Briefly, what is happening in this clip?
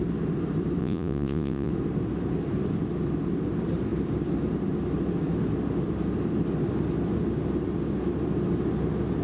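Steady cabin noise of an Airbus A319 airliner in cruise, a deep even rush of engine and airflow heard from a window seat.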